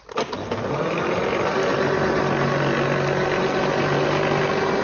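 Electric stand mixer with spiral dough hooks starting with a click and coming up to speed within the first second, then running steadily with a low hum. It is kneading soft yeast dough to blend in freshly added butter.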